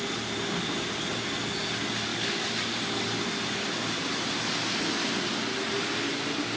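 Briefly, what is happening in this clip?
A 205 series electric train standing at the platform, with the steady hum of its onboard equipment.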